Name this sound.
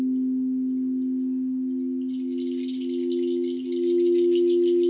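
singing bowl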